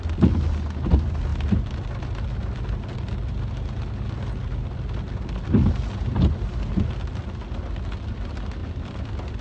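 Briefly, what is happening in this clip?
Rain drumming on a car's roof and windshield, heard from inside the cabin over the car's steady low rumble.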